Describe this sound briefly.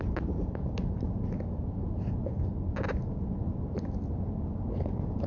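Light handling noise: a few scattered clicks and taps over faint room tone.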